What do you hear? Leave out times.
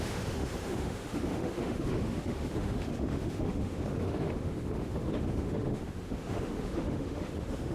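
Wind buffeting the microphone over surf washing against jetty rocks, with the wash swelling and falling several times.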